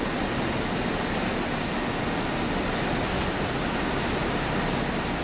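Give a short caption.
Kelana Jaya Line Bombardier ART two-car train departing a station. A broad rumble and hiss runs throughout.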